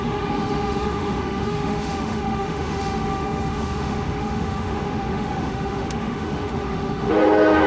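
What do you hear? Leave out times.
Freight train cars rolling past, a steady rumble and clatter of wheels on rail.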